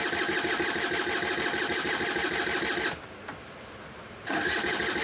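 Electric starter cranking a Kymco Super 9's two-stroke, air-cooled engine in two bursts: a fast rhythmic churning that stops for about a second and a half in the middle, then starts again. The engine does not catch: the scooter has stood for years and its carburettor and fuel lines are still filling with petrol.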